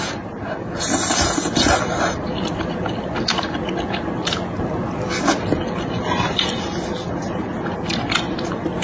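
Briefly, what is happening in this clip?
Close-up eating sounds: slurping wide glass noodles in spicy oil sauce and chewing them, a run of short airy slurps and wet mouth noises at irregular intervals.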